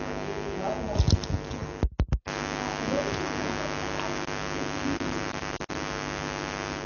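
Steady electrical mains hum on the recording. There are a couple of short low thumps a little over half a second in, and the sound drops out completely for a moment about one and a half seconds in.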